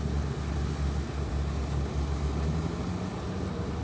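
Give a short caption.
Sherp amphibious ATV's engine running under load as its huge tyres churn through swamp water, with the splashing of thrown-up water.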